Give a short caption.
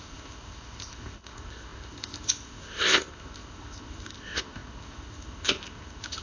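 Sun-dried Asian clam shells being pried apart by hand: scattered sharp clicks and cracks of shell, with a few short, louder eating sounds as the meat is taken from the shells.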